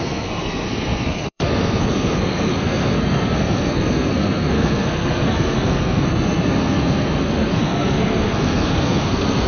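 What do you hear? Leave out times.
Steady rushing of a muddy river in heavy flood, its flow swollen by heavy rains.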